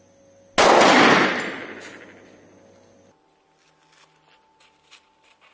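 A single 9 mm Luger pistol shot from a Taurus TS9, firing a 124-grain full metal jacket round-nose round, about half a second in, its echo dying away over about two seconds. A few faint ticks follow.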